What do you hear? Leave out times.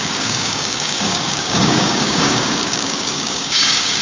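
Robotic MIG welding arc crackling and hissing steadily while it throws spatter.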